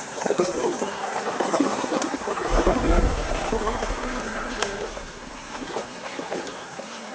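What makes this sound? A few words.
wading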